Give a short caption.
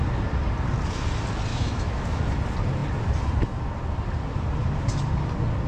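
Gas wok burner running under a wok of bubbling hot syrup.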